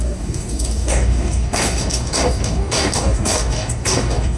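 Footsteps on a hard store floor, sharp regular steps about one and a half to two a second, starting about a second in, over a low steady hum.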